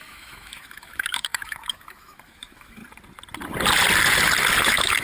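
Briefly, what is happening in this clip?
Scuba diver breathing through a regulator underwater.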